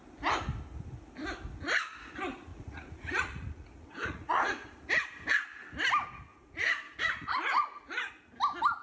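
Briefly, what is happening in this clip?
Shih Tzu puppy barking over and over in short, high yaps.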